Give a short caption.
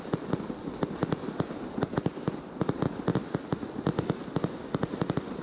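Aerial fireworks bursting overhead in a continuous barrage.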